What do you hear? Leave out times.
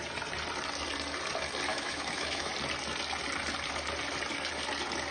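Water running steadily and splashing into a tub, a continuous even rush.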